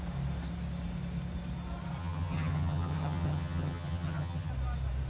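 A firework display: one sharp bang about two and a half seconds in, over a steady low rumble and indistinct voices.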